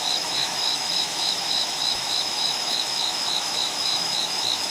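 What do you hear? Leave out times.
Night insects chirping in a steady, rapidly pulsing high trill.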